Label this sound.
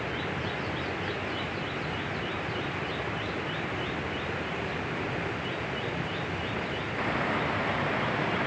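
river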